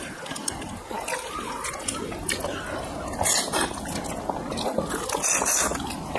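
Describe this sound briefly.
Close-up eating sounds of people chewing mouthfuls of rice and fish curry eaten by hand.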